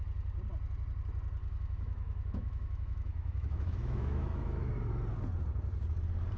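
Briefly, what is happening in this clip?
Honda Pioneer 1000 side-by-side's engine running steadily as the machine is winched out of mud sideways and backwards.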